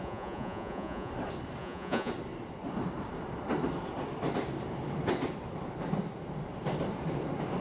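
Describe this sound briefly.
Commuter train heard from inside the car as it pulls away from a station and runs along the line.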